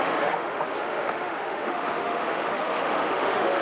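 Escalator running under a rider: a steady mechanical noise, with voices in the background.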